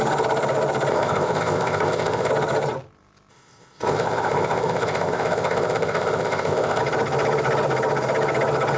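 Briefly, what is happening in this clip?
Craftsman 22-inch scroll saw running steadily, its blade cutting through a small piece of wood.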